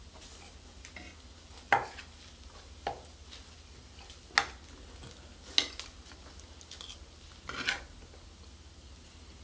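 Spoons and cups clinking on plates and mugs at a meal: about four separate short clinks, then a longer scrape near the end.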